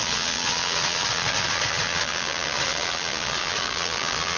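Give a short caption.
Heavy truck's diesel engine running at low speed as the tractor unit rolls slowly past, with a steady hiss of tyres on the wet road.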